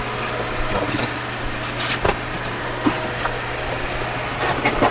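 Hard plastic bumper cover and trim being handled and pressed into place on a car's front end: scattered clicks and knocks at irregular intervals, over a steady low hum.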